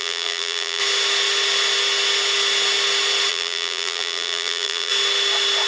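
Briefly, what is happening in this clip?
Warco WM180 mini lathe running with its chuck spinning.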